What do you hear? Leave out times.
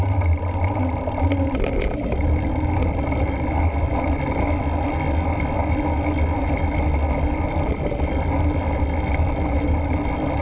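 Steady wind rush buffeting the camera microphone, with the tyre and road rumble of a mountain bike being ridden along a paved road.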